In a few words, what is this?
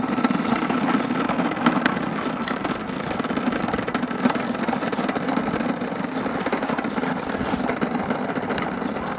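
tricycle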